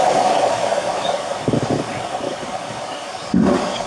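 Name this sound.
ambience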